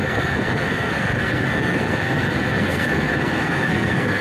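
Steady running noise of a moving vehicle: engine and road rumble with a constant high whine.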